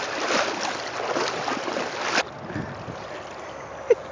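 Legs sloshing and splashing as someone wades fast through a shallow river. About halfway through it cuts abruptly to the quieter, steady rush of the river, with a single short click near the end.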